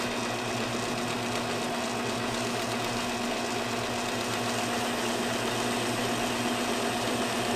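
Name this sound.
lathe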